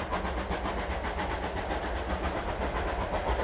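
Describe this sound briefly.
Steam locomotive working a train up the line.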